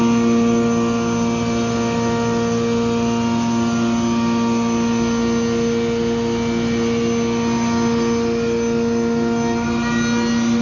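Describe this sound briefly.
Steady running of a MultiCam 3000-series CNC router's machinery: an even whir with several held hum tones that stay at one pitch throughout.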